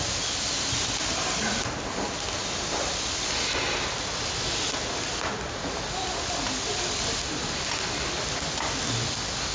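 Wood fire of damp twigs hissing and sizzling as the water in the rain-soaked wood boils off, with sharp crackles and pops every second or two.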